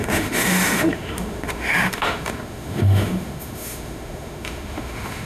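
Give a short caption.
Thread being pulled through stitching holes in leather during hand-stitching: a few short rubbing pulls.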